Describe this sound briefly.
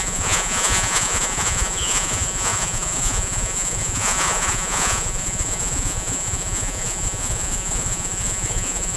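Steady high-pitched insect drone from a riverbank thicket.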